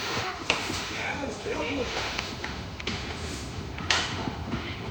Soundscapes > Urban
Dutch girls hockey training with male coach evening HZA
Dutch hockey girls being trained by a male coach. Recorded in the evening with an iPhone 16 in stereo.